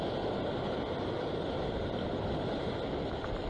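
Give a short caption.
Sea surf washing over a rock ledge, with wind buffeting the microphone.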